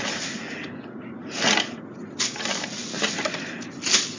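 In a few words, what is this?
leaves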